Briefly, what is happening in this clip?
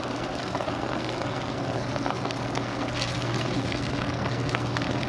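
Fish deep-frying in hot oil in a large stainless steel stockpot, a steady vigorous sizzle and bubbling.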